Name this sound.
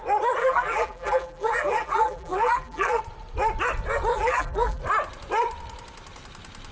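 dog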